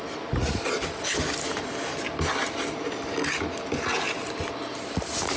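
Close rubbing and scraping against a cardboard box, irregular, with several sharper scuffs and knocks starting about half a second in.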